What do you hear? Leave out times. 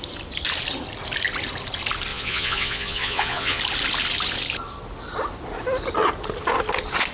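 Water from a garden hose trickling and splashing into a plastic bowl as meat is rinsed.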